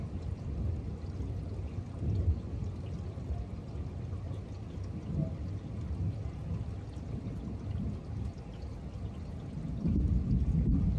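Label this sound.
thunder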